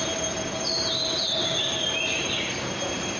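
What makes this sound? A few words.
bird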